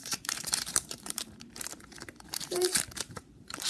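Shiny foil trading-card pack being torn open by hand: a run of crackling rips and crinkles of the wrapper.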